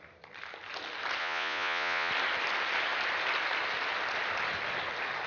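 Theatre audience applauding. The applause builds over the first second, holds steady, and starts to thin out near the end.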